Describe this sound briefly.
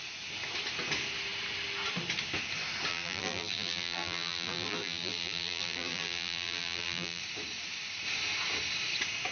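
Automatic printing and labeling machine running on a factory line.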